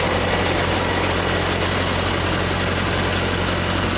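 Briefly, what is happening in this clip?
Steady drone of semi-truck diesel engines and trailer refrigeration units running.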